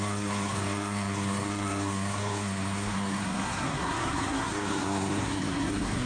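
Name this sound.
lawn mower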